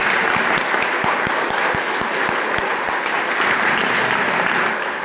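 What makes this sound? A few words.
applause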